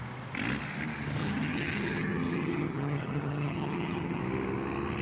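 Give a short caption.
Cars driving past on a busy street, engines running under load.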